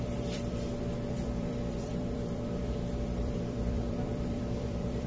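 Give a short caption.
Steady electrical room hum.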